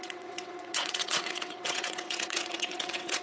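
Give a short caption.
Small parts being handled: a glass jar's lid unscrewed, parts clicking and rattling in the glass jar, and a plastic parts bag crinkling, in a string of sharp clicks and rustles.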